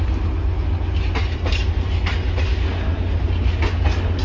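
Freight train of bogie tank wagons rolling past: a steady low rumble with irregular sharp clicks from the wagon wheels on the track.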